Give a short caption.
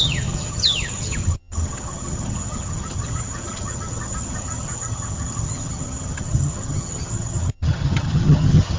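Wild bush ambience: a steady high insect drone.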